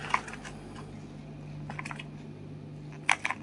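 A few light, sharp clicks and taps from handling a wooden stir stick and the work surface with a gloved hand, the loudest pair near the end, over a steady low hum.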